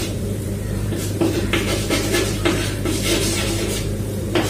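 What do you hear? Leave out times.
Chalk writing on a blackboard: groups of short strokes as letters are written, pausing between words, over a steady low hum.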